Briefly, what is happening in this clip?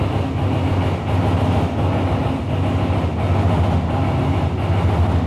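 A steady low machine hum, even and unbroken.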